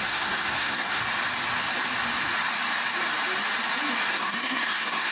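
Gas stove burner hissing steadily under a tea kettle that has just been put on the flame, with a few faint clicks near the end.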